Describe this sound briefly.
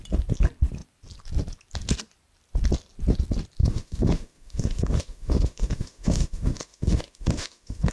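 A steel ear hook scraping inside the canal of a silicone ear model, right at the microphone: quick crackly scratching strokes in runs with short pauses, scraping out mock hardened ear debris.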